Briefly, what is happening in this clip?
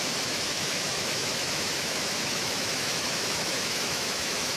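Waterfall cascading over rocks: a steady, unbroken rush of water.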